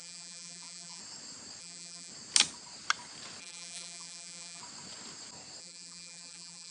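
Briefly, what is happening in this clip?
A bamboo stake being driven into the ground with a machete.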